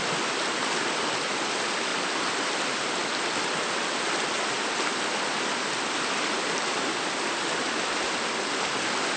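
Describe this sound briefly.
Shallow river water flowing steadily over a pebble bed, an even, unbroken sound of running water.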